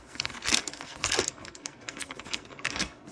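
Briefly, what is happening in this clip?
Clear plastic parts bag rustling and crinkling in the hands, with irregular light clicks and taps as a new tie rod end and small parts are handled.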